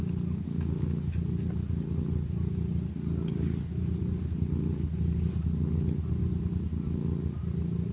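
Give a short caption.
Steady, low purring of a tabby mother cat lying still while her kittens nurse.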